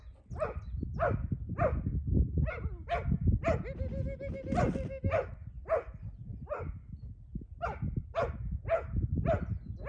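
A dog barking over and over in short, falling barks, nearly two a second, with one longer drawn-out call in the middle.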